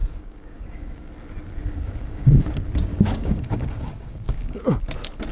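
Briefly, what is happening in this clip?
Mountain bike riding over narrow wooden north-shore planks: rumble from the tyres and the bike's frame, with knocks and rattles as it rolls over the boards.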